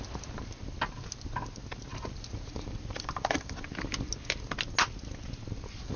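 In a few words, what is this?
campfire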